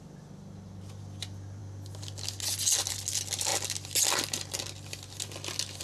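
Foil wrapper of a Panini Prizm football card pack being torn open and crinkled, starting about two seconds in, with two louder rips about three and four seconds in.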